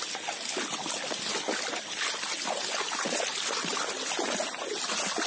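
Water splashing and sloshing in quick, irregular bursts as someone wades and pushes through a flooded field channel, over a steady high hiss, growing louder toward the end.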